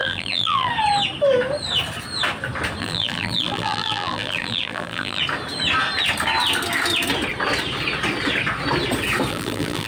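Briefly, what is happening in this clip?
Many small birds chirping fast and without pause, a dense run of short, high, falling chirps.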